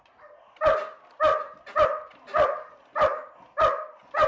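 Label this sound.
dog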